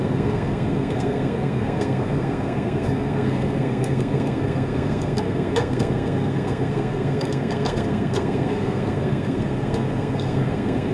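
Hand-soldering surface-mount chips: a few faint, scattered ticks as the soldering iron tip and solder wire touch the circuit board, over a steady low hum.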